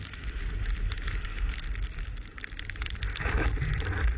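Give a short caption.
Wind buffeting the microphone of a pole-mounted action camera on an open chairlift, with scattered knocks from handling the camera.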